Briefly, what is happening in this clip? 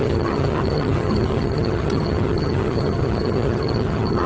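Honeybee colony buzzing steadily around an opened hive, stirred up during the inspection. A high, evenly pulsing chirp runs underneath, and there are sharp knocks now and then from work on the hive boxes.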